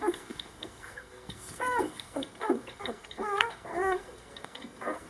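Newborn puppies squeaking and whimpering while nursing: a string of short, high calls that rise and fall in pitch, coming every second or so.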